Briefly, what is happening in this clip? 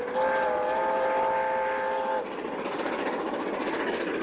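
Steam whistle of New Zealand KA-class 4-8-4 steam locomotive KA 945, sounding several notes at once in two long blasts.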